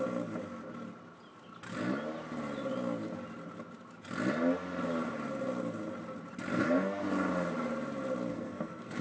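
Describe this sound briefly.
Renault Clio 197's 2.0-litre four-cylinder engine revved repeatedly from idle through an exhaust with the decat pipe and centre silencer removed, heard at the tailpipes.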